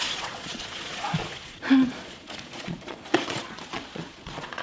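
Wrapping paper rustling and crinkling in irregular little crackles as a gift-wrapped present is handled, with one brief louder sound about two seconds in.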